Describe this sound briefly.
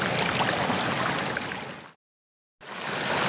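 Rushing water of a river cascade, a steady even roar of white water.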